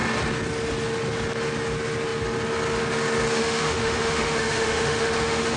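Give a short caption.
Dive boat's engine running at a steady speed under way: a constant, unchanging hum over a steady rush of wind and water.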